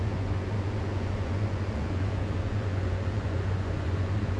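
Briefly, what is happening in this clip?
Steady running of a workshop machine's electric motor.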